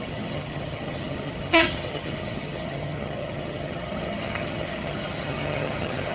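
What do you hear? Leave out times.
A moving coach's engine and road noise heard from inside the cab: a steady rumble with a faint steady tone.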